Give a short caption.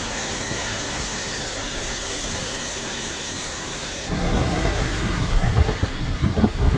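Rain falling steadily on the pier and the sea, a continuous hiss.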